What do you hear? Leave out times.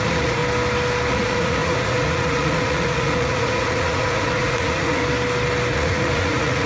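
Steady fan-like machine hum with a constant mid-pitched whine during TIG welding of stainless pipe.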